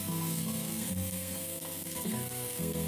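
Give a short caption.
Shallots and diced potatoes sizzling in olive oil in a nonstick frying pan, stirred with a wooden spatula.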